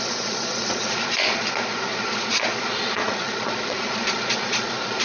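Kitchen knife dicing a yellow onion on a cutting board: a handful of irregular knocks of the blade against the board, the loudest about one and a half seconds in and again past two and a half seconds.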